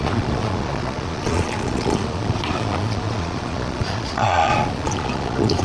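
A person slurping meat-noodle soup broth from a metal ladle: one brief, loud slurp about four and a half seconds in, with a few faint clicks around it.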